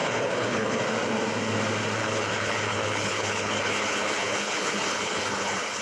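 C-130J-30 Hercules's four turboprop engines and six-bladed Dowty propellers running loud in reverse pitch as the aircraft brakes on its landing rollout, a dense roar with a steady low drone under it. The level eases a little near the end.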